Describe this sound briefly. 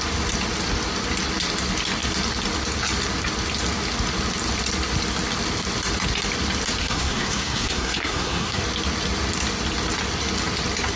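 Breaded horse mackerel fillets (aji fry) shallow-frying in oil in a frying pan: a steady sizzle with scattered pops and crackles.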